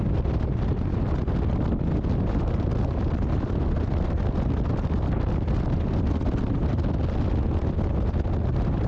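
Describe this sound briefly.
Kawasaki VN1600 Mean Streak V-twin motorcycle running steadily at cruising speed, under a constant rush of wind buffeting the microphone.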